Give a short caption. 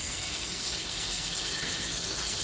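Insects chirping in a steady, fast pulsing trill.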